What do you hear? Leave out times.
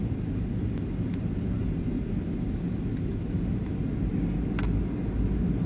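Steady low rumble of a Boeing airliner's jet engines and rushing airflow, heard from inside the passenger cabin on approach to landing.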